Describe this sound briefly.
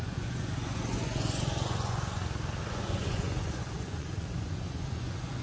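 Road traffic: motorbikes and other vehicles passing one after another, each swelling up and fading away, over a steady low rumble.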